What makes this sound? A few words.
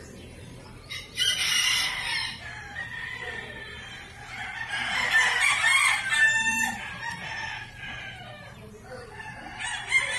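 rooster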